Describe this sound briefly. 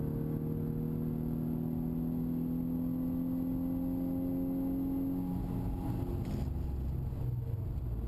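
2011 VW Golf VI R's turbocharged 2.0-litre four-cylinder engine under hard acceleration, heard from inside the cabin with road and tyre noise. Its pitch rises steadily in long pulls and drops sharply several times as it changes gear and lifts off for corners.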